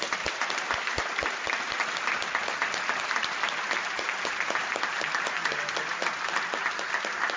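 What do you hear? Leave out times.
Large concert-hall audience applauding, a dense, steady clapping.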